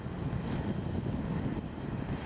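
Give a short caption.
Wind rumbling on the microphone of a camera moving fast over asphalt, mixed with the rolling noise of wheels on the road.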